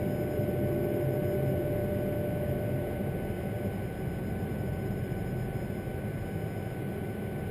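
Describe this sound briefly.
Cockpit noise of an Eclipse 500 twin-turbofan jet at takeoff power during the takeoff and initial climb: a steady engine whine over airflow noise.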